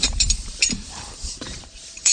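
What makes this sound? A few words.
cup and spoon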